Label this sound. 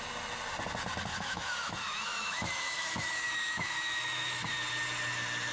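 cordless drill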